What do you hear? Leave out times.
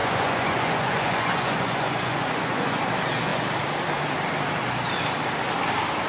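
Insects droning in a continuous high, faintly pulsing buzz over a soft outdoor hiss.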